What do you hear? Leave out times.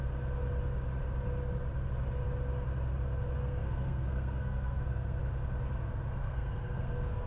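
Semi-truck driving at a steady speed: the diesel engine runs with a steady low rumble, mixed with road and tyre noise and a few faint steady tones.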